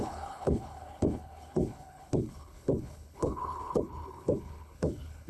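Hide frame drum (a Northwest Coast hand drum) struck with a padded beater in one steady beat, about two strikes a second.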